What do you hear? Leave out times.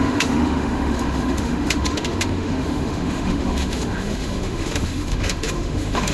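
Car engine and road noise heard from inside the cabin while driving, with small rattles and knocks from the car.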